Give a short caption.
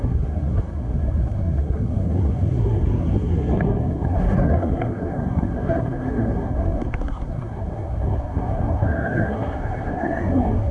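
Wind rushing over the microphone of a camera held out from a tandem paraglider in flight, a steady low rumble with small surges.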